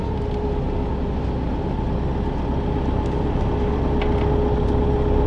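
Motorhome engine and road noise heard from inside the cab as it drives slowly away: a steady low rumble with a faint steady hum, growing a little louder toward the end.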